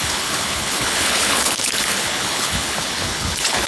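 Light rain hissing steadily, then near the end a bowlful of water thrown hard against the side of a Mahindra Bolero SUV: one loud splash that dies away quickly.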